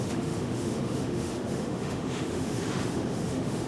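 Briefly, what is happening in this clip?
A whiteboard eraser wiping across a whiteboard: a steady rubbing sound made of repeated back-and-forth strokes.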